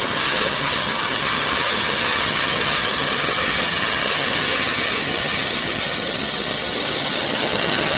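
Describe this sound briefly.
Gulfstream III business jet's turbines running steadily: a loud, even jet rush with a constant high-pitched whistle over it.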